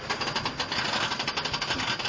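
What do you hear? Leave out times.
Riddler's Mindbender steel roller coaster train rattling fast along its track, heard from on board.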